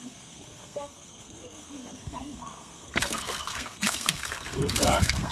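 Water splashing and sloshing around a crocodile feeding on a shark in its jaws. It is faint at first, then starts suddenly and loudly about two and a half seconds in, with people's voices joining near the end.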